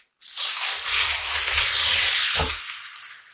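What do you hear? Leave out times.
Yellow slime mixed with kinetic sand being pressed, poked and folded by fingers.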